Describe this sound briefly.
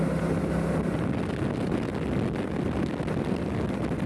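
Speedboat engine running steadily under way, with wind rushing over the microphone; the engine note steps up and down in pitch a few times.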